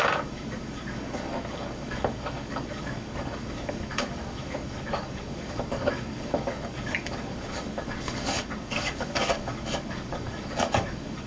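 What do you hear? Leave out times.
A twist drill bit turned by hand in a plastic model part, reaming out a hole that is too tight: faint, irregular small clicks and scrapes.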